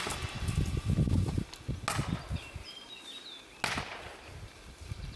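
Sharp hammer blows, evenly spaced about two seconds apart, each ringing briefly.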